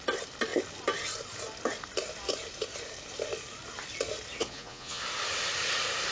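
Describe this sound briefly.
A metal spatula scraping and clacking against a steel wok as food fries in oil, with a steady sizzle underneath.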